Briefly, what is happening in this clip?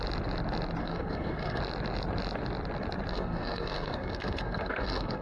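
Wind rushing over a bicycle-mounted camera's microphone, with the rumble of tyres on the road as the bike rides along.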